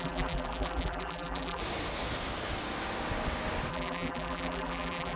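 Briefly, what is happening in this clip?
Wind buffeting the microphone and water rushing past the hull of a center-console boat running at about 25 mph, with a steady outboard engine tone underneath.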